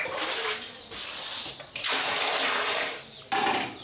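Water splashing and pouring in a tiled washroom water basin, in several bursts, the longest and loudest in the middle and a short one near the end.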